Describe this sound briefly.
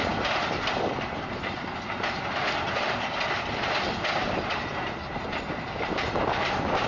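A train of empty flat wagons rolling past close by, the wheels clattering over the rail joints in a fast, continuous run of clicks and knocks.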